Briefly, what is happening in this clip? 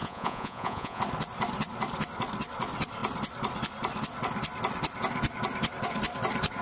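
Richpeace automatic pattern sewing machine stitching a zigzag seam: a fast, even clatter of needle strokes that runs steadily.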